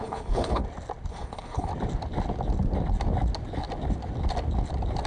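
Footsteps on snow, about two steps a second, heard from the walker's own body-worn camera.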